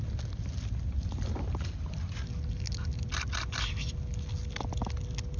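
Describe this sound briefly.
Black mink chewing and biting into a valley garter snake: irregular crunching clicks and scrapes throughout, over a steady low rumble.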